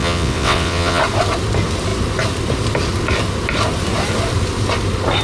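Wooden spoon stirring and scraping dry rice grains around a nonstick frying pan, with a light sizzle as the rice sautés. The strokes come irregularly over a steady low hum.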